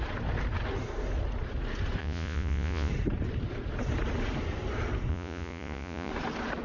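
Wind buffeting a GoPro's microphone as a mountain bike rides along a dirt trail, a steady low rumble, with the faint rattle of the bike and its tyres rolling over dirt and dry leaves.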